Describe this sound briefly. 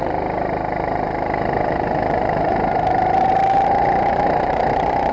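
Racing kart engine heard onboard at speed.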